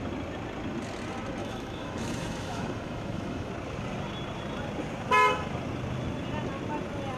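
One short car horn toot, well above a steady background of street traffic noise.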